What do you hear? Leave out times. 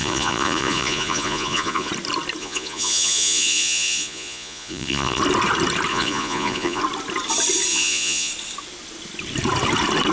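Scuba diver breathing through a regulator underwater.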